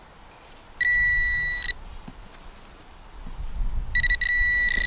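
Metal-detecting pinpointer giving a steady high beep: once for about a second near the start, then again continuously from about four seconds in as it is pushed into the hole. The tone signals metal close to its tip in the soil. Low scraping of soil and handling runs underneath.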